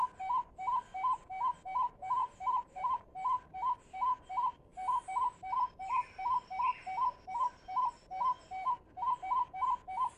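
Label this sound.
bird call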